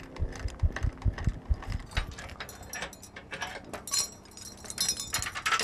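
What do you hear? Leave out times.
Metal hardware at a trailer hitch clinking and rattling as it is handled.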